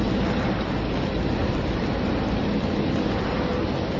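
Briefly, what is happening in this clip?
Industrial machinery running steadily: a dense, even noise with a low hum.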